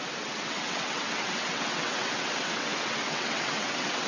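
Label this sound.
rain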